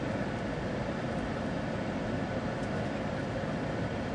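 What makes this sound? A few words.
background noise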